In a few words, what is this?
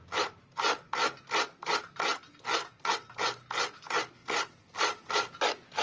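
coconut grater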